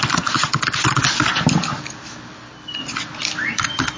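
Computer keyboard typing, a quick run of keystrokes over the first couple of seconds, then a few scattered clicks.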